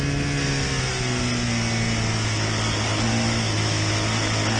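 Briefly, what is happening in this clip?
A Britten V1000 racing motorcycle's V-twin engine under hard use on track, revving up and down as the rider accelerates, changes gear and brakes.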